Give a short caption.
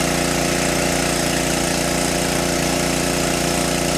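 Small engine-driven water pump running steadily while it pumps water out through a hose.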